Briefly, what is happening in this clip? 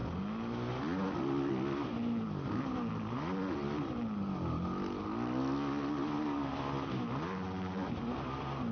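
Motocross racing quad's engine revving up and down again and again as it is ridden hard.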